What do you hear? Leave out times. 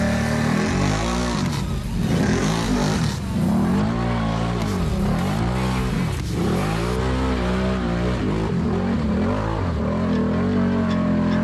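Can-Am ATV's V-twin engine revving up and down again and again as it pushes through deep muddy water, with mud and water splashing.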